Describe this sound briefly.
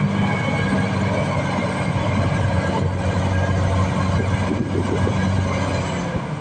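Caterpillar D6R XL crawler bulldozer working, its diesel engine running steadily under load with the clatter of its steel tracks.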